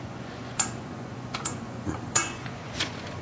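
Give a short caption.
A few faint, scattered clicks and taps of kitchen utensils being handled at a counter, about six in all.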